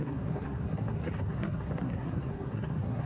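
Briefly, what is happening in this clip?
Wind rushing over the microphone of a camera mounted on a moving bicycle, a steady low rumble with light irregular buffeting.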